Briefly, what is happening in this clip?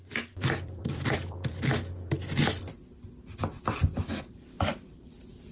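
Chef's knife chopping vegetables on a wooden cutting board: a long run of sharp, irregular knocks.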